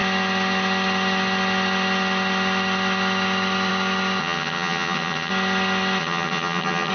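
Steady electric machine hum with a strong low tone and a stack of fixed higher tones: a vacuum pump running to hold vacuum on a resin-infusion bag.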